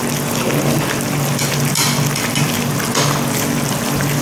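Spicy braised chicken stew (dakbokkeumtang) simmering in its pot on a tabletop burner, with a metal spoon clinking sharply against a bowl twice as rice is scooped in and mixed with the broth.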